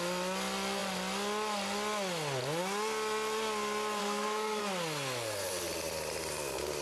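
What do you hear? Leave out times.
Gas chainsaw cutting pine limbs.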